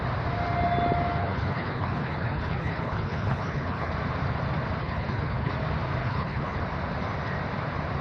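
Pakistan Railways diesel locomotive engine running with a steady low rumble as it approaches slowly along the track. A brief steady tone sounds about half a second in.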